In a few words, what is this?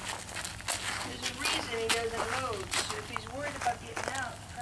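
voice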